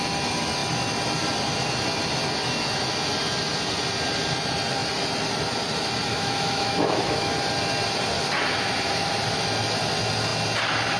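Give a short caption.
CNC wood router with a multi-spindle drilling block and saw, running: a steady machine whine and hiss with several held tones.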